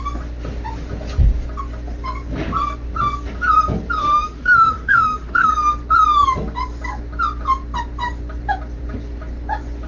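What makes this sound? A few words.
puppy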